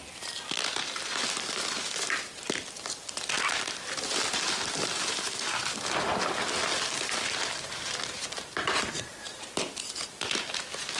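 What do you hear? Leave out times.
Hands squeezing and crushing powdery gym chalk, giving dry crunching with irregular sharp crackles as clumps of pressed chalk break apart.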